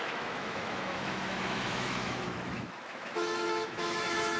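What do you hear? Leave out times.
Diesel tractor engines running along a column of tractors, with steady road traffic noise.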